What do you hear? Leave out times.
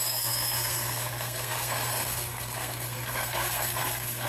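A whole bag of Jolly Pong puffed wheat cereal being poured and shaken out of its plastic snack bag into a ceramic bowl: a steady rustling patter of the light puffs with the bag crinkling.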